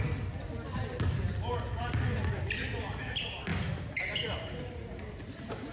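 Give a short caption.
Basketball bouncing on a gym's hardwood floor during play, repeated knocks echoing in a large hall, under indistinct voices of players and spectators.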